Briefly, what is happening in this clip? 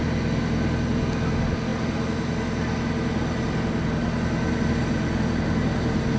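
Steady machine hum, like an engine or plant running at a constant speed, with several fixed tones that do not change.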